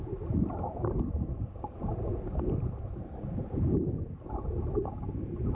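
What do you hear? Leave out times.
Muffled underwater sound through an action camera's waterproof housing: water churning and gurgling around the camera in a deep rumble that swells and fades constantly.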